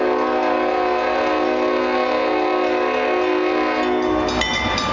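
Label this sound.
train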